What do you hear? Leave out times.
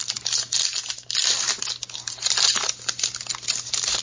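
Foil wrapper of a Topps Star Wars trading-card pack torn open and crinkled by hand.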